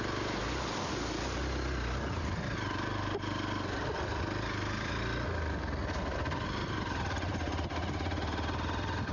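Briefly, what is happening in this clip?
Hero XPulse 200's single-cylinder engine running under way on a loose gravel and rock track, mixed with wind and ride noise picked up by the on-board camera.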